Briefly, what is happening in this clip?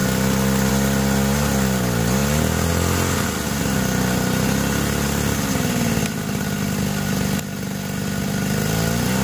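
The hydraulic pump of a homemade 1/8-scale Cat 390F RC excavator runs continuously as the boom and bucket dig. Its pitch sags and recovers again and again as the hydraulics take load.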